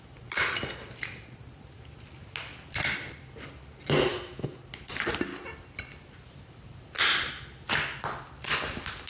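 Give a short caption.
Hands squishing and pressing glossy slime, giving irregular sharp wet pops and clicks.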